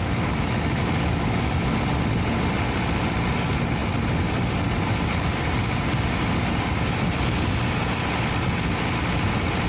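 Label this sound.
vehicle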